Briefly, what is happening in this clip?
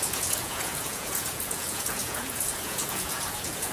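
Steady heavy rain falling, with many small drop ticks through a dense hiss.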